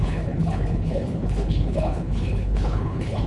in the Park, Beat the foot, Many elderly people do aerobics
Zoom H2n MS+XY
North District, Tainan City, Taiwan, 18 February 2017